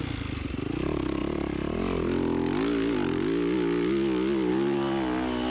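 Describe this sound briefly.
2022 Yamaha YZ450F's single-cylinder four-stroke engine under hard riding, its pitch rising and falling again and again as the throttle is opened and closed.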